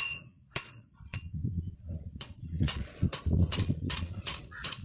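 Ball-peen hammer striking the steel rose's petals on a round steel stake. The first three blows ring out with a high metallic ring. After about two seconds a quicker run of duller blows follows, about two or three a second, with a low rumble beneath.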